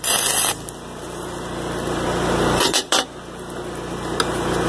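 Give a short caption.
Small steel pieces clinking as they are handled and set down on a steel welding table.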